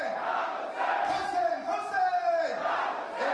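Many men's voices chanting a mournful Shia lament refrain together in long held phrases, a mourners' chorus answering the lead reciter.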